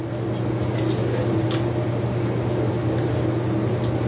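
Steady low machine hum, with a few faint metallic clicks from hands working at a small motorcycle engine's cylinder.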